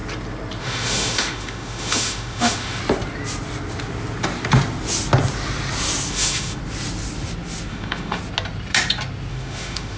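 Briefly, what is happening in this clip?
Knocks and clunks of a rice cooker's inner pot and lid being handled and set in place, with sharp clicks throughout.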